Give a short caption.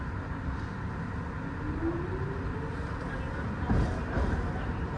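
Kawasaki R62 subway car running through a tunnel, heard from inside the car: a steady rumble and clatter of wheels on rail.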